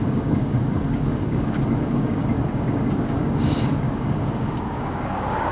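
Steady low rumble of a moving car's engine and road noise, heard from inside the cabin, with a brief hiss about three and a half seconds in and a swell rising near the end.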